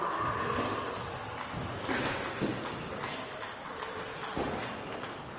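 Celluloid-style plastic table tennis balls knocking off bats and tables, irregular sharp clicks from several games going on at once in a large sports hall.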